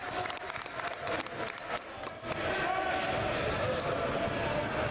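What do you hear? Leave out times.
Live sound of a basketball game in a large gym.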